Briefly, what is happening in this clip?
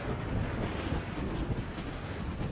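Honda CB500X motorcycle on the move: wind rushing and buffeting over the camera microphone, with the bike's parallel-twin engine droning underneath at a steady level.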